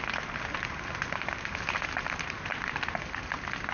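Burning grass and brush crackling, with many quick, irregular snaps and pops.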